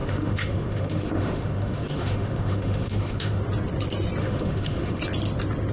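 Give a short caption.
A person chewing a mouthful of noodles, with frequent small wet mouth clicks, over a steady low hum.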